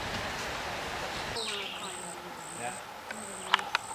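A steady rushing noise, then a sudden cut to quieter outdoor sound. In it an insect repeats a high, short buzzing chirp about every half second, over faint distant voices. Two sharp clicks come near the end.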